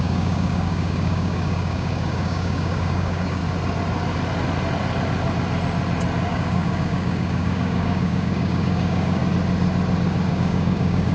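Heavy Hino diesel truck engine running at low speed as the truck pulls slowly away and turns, a steady low drone that grows a little louder near the end.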